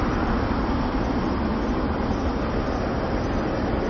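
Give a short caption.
Jet engines of a Qantas Airbus A380 (four Rolls-Royce Trent 900s) running on the runway.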